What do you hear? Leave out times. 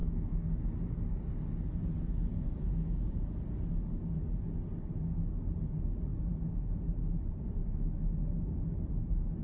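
Steady low road rumble inside the cabin of a Volkswagen Golf Mk7 driving at speed: tyre and engine noise.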